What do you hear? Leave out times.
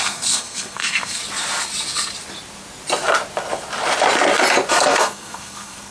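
Irregular rubbing, clicks and light knocks of plastic 3D-printed pattern pieces being handled, dusted with parting powder and set into a wooden moulding flask.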